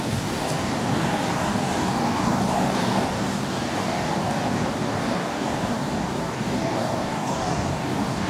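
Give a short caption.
Steady outdoor background rumble, even throughout, with no distinct sounds standing out.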